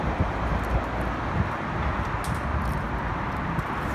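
Outdoor background noise: wind buffeting the phone microphone over a steady hum of the surroundings, with a few faint clicks.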